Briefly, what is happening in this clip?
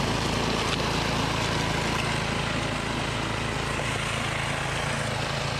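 Troy-Bilt Storm 2410 two-stage snowblower with a PowerMore engine running steadily under load, its auger and impeller churning powdery snow and throwing it out the chute.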